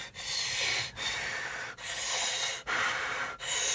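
A person breathing hard in and out through an open mouth: a run of five hissing breaths, each under a second long with short gaps between. It is the panting of someone trying to cool a mouth burning from a hot pepper.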